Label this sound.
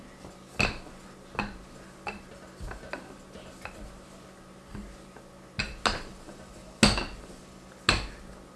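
rolling pin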